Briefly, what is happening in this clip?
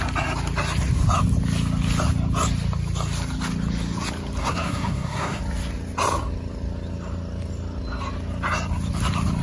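A puppy panting close to the microphone, with scattered clicks and rustles through it.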